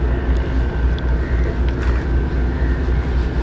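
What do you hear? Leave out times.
A steady, distant engine drone with a low rumble underneath, unchanging throughout.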